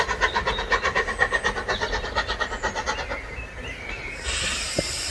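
Steam exhaust beats of the Terrier tank locomotive W11 Newport, an evenly spaced chuff of about five a second, faint and fading away as the train pulls off into the distance. About four seconds in, a steady hiss takes over.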